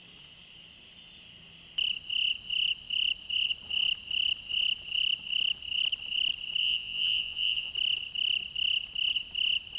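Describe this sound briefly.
Chorus of night-singing insects.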